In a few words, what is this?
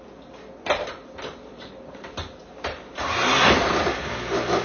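blender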